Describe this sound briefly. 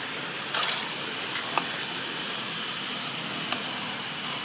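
Baby long-tailed macaque suckling at its mother: about half a dozen short, wet smacking clicks scattered over a steady background hiss.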